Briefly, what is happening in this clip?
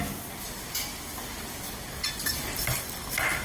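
Metal spoon stirring a thick mashed tofu-and-potato mixture in a stainless steel bowl.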